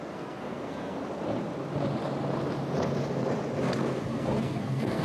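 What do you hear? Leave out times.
Outboard engines of a Bluewater center-console boat running hard through rough inlet chop.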